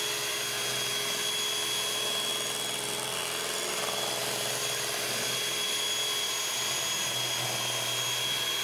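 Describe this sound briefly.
Electric hand mixer running steadily at one speed, its beaters whipping a runny batter of creamed sugar, oil and eggs, with a steady high-pitched motor whine.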